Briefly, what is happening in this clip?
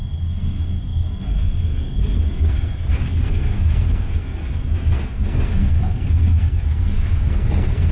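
PESA 2014N Krakowiak low-floor tram running on its rails, heard from inside.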